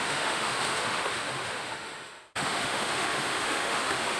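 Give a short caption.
Steady rushing of a small waterfall spilling into a river pool.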